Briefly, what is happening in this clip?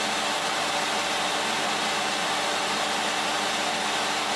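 Vacuum desoldering tool working on lithium-ion battery cell tags.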